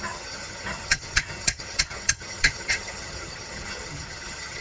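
About seven quick, sharp metal-on-metal taps over roughly two seconds, from hand work at the crankshaft and main bearing caps of a six-cylinder diesel engine block.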